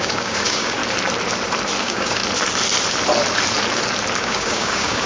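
Korean spicy seafood stew cooking in a metal pot on a tabletop burner: a steady simmering hiss, with a few light clicks of metal tongs and kitchen scissors against the seafood and pot.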